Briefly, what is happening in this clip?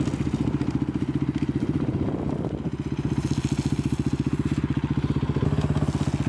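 Single-cylinder four-stroke engine of a 2015 KTM 450 EXC Six Days supermoto running at an even low speed, its pitch holding steady with no revving.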